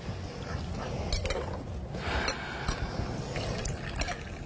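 A drink poured from a stainless-steel vacuum flask into a small glass, with sharp clinks of cutlery and dishes at the table.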